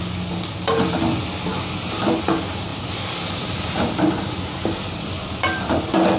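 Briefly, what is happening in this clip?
A spatula stirring shredded cabbage in a metal kadai, with repeated scrapes and knocks against the pan over a steady sizzle of frying.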